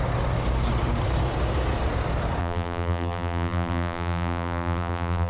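Steady rumble of road traffic passing nearby, with heavy low noise and no single vehicle standing out.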